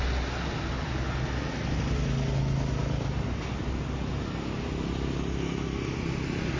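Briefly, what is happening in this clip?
Street traffic: motor vehicles running and passing.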